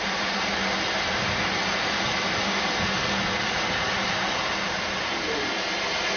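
Steady hiss of steam escaping from a narrow-gauge steam locomotive standing at rest.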